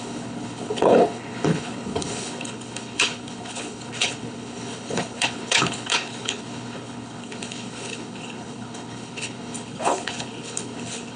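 Hands handling the opened plastic case and parts of a small portable shortwave radio: scattered clicks and light knocks, the loudest about a second in, with a faint steady hum underneath.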